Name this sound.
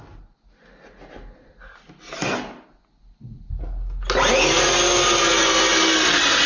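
circular saw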